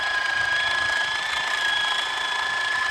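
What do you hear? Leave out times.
Handheld portable electric sewing machine stitching the seam between two rolls of hybrid turf, its motor running with a steady high whine.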